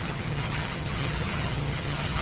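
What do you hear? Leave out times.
Steady low drone of a truck's engine and road noise heard inside the cab, with heavy rain falling on the windshield and roof.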